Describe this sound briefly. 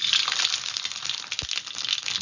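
Mustard seeds spluttering and sizzling in hot oil in a long-handled iron ladle for a tadka: a dense crackle of tiny pops that starts suddenly and keeps on steadily.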